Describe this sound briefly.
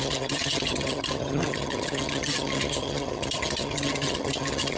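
Popcorn kernels popping in hot oil inside a wok covered with a glass lid: a dense, rapid patter of sharp pops at the height of popping.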